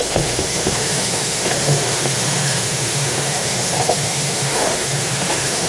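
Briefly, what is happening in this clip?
Kitchen tap running into a stainless steel sink while a plastic colander and dishes are rinsed under it, with scattered clinks of dishware.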